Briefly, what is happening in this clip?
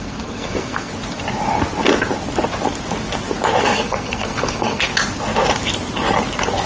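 A person biting and chewing sauce-covered fried pork ribs, tearing meat off the bone, with many short, irregular crunches and mouth clicks.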